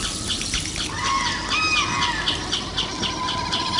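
Birds calling: a couple of drawn-out calls that rise, hold and fall, about a second in, over a short high chirp repeating evenly about three times a second.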